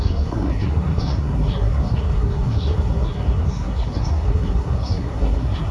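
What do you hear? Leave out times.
Small birds chirping in the background, short high chirps scattered irregularly throughout, over a low steady rumble of outdoor ambience.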